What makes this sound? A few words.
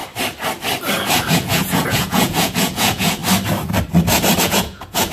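sanding block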